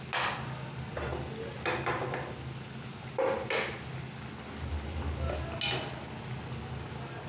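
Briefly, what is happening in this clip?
A spoon stirring a thick, simmering milk-and-cheese dish in a non-stick pan: irregular scrapes and clacks of the spoon against the pan over a steady sizzling hiss.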